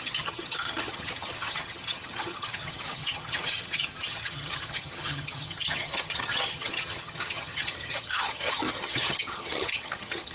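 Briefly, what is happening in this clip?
People eating by hand close to the microphone: chewing, lip-smacking and many small wet clicks, with a faint low hum underneath.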